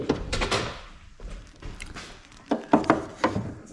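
Irregular knocks and clicks of hand tools being handled, with a few sharper taps in the first second and again near the end.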